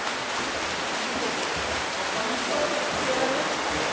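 Steady splashing of water polo players swimming and churning the water in an indoor pool, with faint distant voices in the hall.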